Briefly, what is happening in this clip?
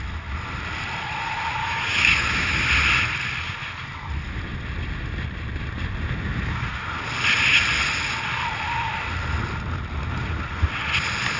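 Wind rushing over the camera microphone during a descent under an open parachute canopy.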